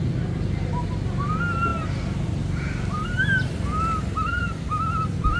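Young macaque giving a string of short, high calls that each rise and fall in pitch: one about half a second in, then about two a second through the second half, over a steady low background rumble.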